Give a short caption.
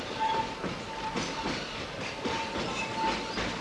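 Walt Disney World Railroad steam train running, with a steady rumble and wheels clacking over the rail joints.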